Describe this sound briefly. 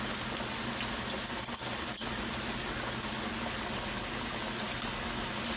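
Cassava and taro cakes deep-frying in a large stainless steel pan of hot oil: a steady, dense sizzle of bubbling oil, with a few light clicks of metal tongs against the pan. The heavy bubbling is the sign that the cakes are still cooking out moisture and are not yet crisp.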